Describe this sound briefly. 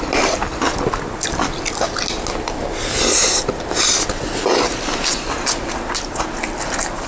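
Close-miked eating: chewing and crunching mouthfuls of kimchi and fried rice, with wet mouth sounds and many small clicks.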